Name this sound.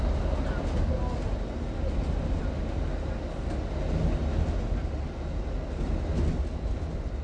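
bus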